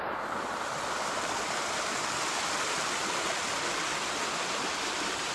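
Small waterfall: a steady rush of falling, splashing water.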